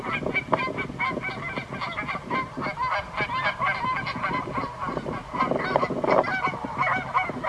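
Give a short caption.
A flock of waterbirds calling.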